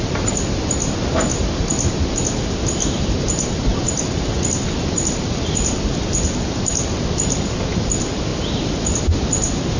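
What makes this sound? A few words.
small animal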